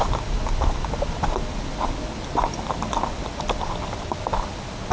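Footsteps on a sandy, rocky dirt trail: irregular short crunches of grit underfoot, over a steady low rumble.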